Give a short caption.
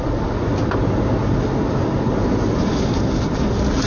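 Car road and engine noise heard from inside the cabin through a dash cam while driving.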